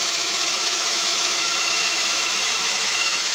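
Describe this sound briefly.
Festool Domino XL DF700 joiner with an 8 mm cutter running steadily along with its connected dust extraction, a loud even whine and hiss that starts suddenly as the tool is switched on, while mortises are cut into the door-frame pieces.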